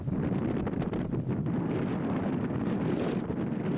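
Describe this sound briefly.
Wind buffeting the camcorder microphone, a low rushing noise that comes in gusts.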